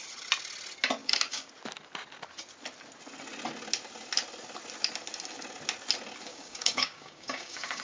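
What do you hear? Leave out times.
A metal tool scraping and clicking against the inside of a brass scale pan.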